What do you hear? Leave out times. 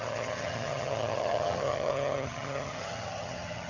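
Gas backpack leaf blower running at high throttle with a steady engine hum and air rush.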